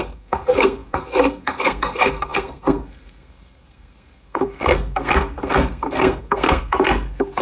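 Small drawknife shaving wood off a violin neck in quick scraping strokes, about two to three a second. The strokes stop for about a second and a half near the middle, then resume at a quicker pace.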